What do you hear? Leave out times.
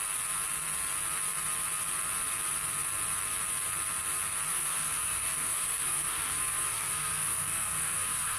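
A steady whirring hum with a high hiss over it, unchanging throughout.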